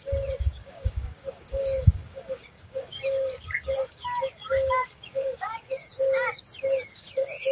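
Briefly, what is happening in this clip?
Wild birds calling.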